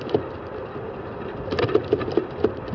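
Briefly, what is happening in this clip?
Bicycle riding along a paved cycle path.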